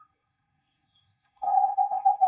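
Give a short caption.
Zebra dove (Bangkok perkutut) cooing.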